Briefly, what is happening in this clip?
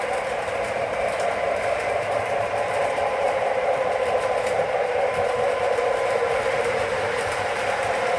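O-scale model train of Lionel intermodal flatcars carrying trailers rolling steadily along the track: a continuous clattering whir of wheels and running gear.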